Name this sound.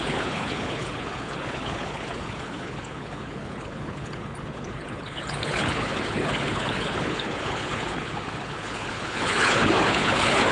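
waves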